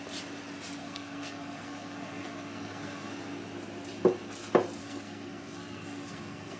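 Two sharp knocks about half a second apart as a blender jar of pancake batter is set down onto its blender base, over a steady low hum.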